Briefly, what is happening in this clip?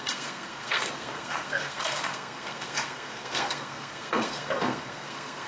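Dishes and tableware clinking and knocking in a restaurant, many short sharp clicks at irregular intervals, over a steady low background hum.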